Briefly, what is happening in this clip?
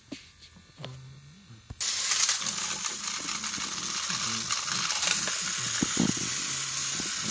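Battery-powered motorized Thomas & Friends toy engines pushing against each other on plastic track.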